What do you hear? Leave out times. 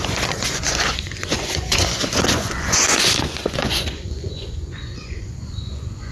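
A spoon scraping and stirring a crumbly rice-flour mixture in a pan, with irregular scrapes and knocks.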